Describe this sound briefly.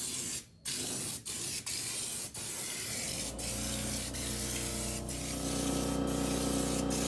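Air-fed Raptor bed-liner spray gun hissing as it lays on a coat of black liner, in long bursts broken by short pauses where the trigger is released.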